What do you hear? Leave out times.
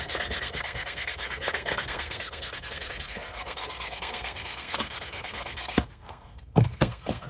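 Leather upper of a boot being hand-sanded or rubbed with rapid back-and-forth strokes, making a steady scratchy hiss.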